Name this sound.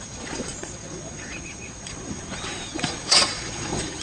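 outdoor ambience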